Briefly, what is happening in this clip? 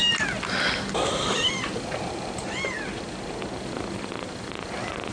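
Kittens mewing.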